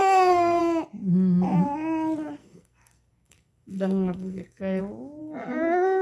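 Baby vocalizing: a long high-pitched squeal of about a second, then a few shorter babbling sounds with pauses, and another squeal near the end.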